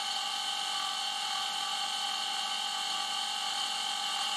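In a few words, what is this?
electric motor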